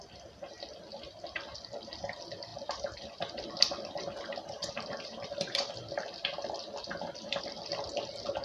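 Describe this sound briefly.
Soup being ladled from a metal pot into a bowl: thick liquid slopping and pouring, with scattered clinks and scrapes of the metal ladle against the pot and bowl, over a faint steady hum.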